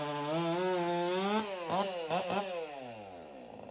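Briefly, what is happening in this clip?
Large two-stroke gas chainsaw at full throttle cutting through a firewood log. There are two long cuts, and in each the engine pitch sags and recovers under the load.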